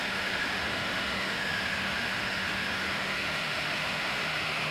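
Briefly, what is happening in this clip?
Tata 697 six-cylinder diesel engine, the Indian-built Mercedes OM 352, freshly overhauled and driving a generator, running loud and steady at constant speed.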